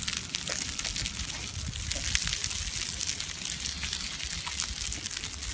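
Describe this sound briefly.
Wind on a phone microphone on an open ski chairlift in falling snow: a steady low rumble and hiss with scattered faint crackles and ticks.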